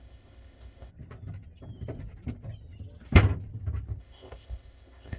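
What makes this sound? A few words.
thump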